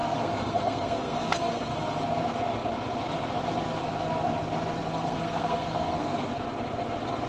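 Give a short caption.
Homemade engine-driven circular saw running and ripping dry acacia wood.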